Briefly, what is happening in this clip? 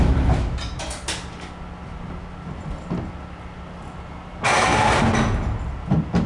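A heavy vending machine being rocked and walked across a storage-unit floor.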